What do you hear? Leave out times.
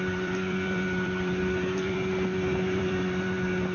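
A speeding rigid inflatable boat's engine running at a steady, unchanging pitch, with wind and rushing water from the hull mixed in.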